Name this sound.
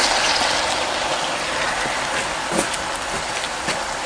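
frying food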